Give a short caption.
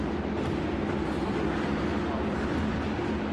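Indistinct voices echoing in a sports hall during a basketball game.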